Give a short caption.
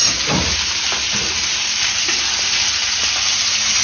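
Food frying in hot oil in a pan: a steady sizzling hiss.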